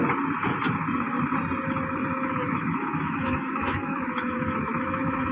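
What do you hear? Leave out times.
JCB 3DX backhoe loader working its digging arm.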